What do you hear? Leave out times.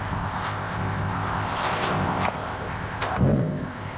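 Large rusty steel tank being shoved across wooden boards, scraping and grinding.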